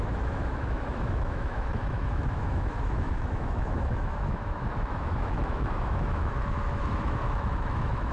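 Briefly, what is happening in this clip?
Steady, loud rush of wind over an action camera's microphone and tyres rolling on a dirt trail during a mountain-bike descent.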